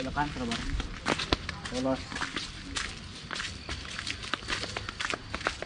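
Footsteps on a dirt path strewn with dry leaves, an irregular run of short clicks and scuffs as people walk, with brief faint voices near the start and again about two seconds in.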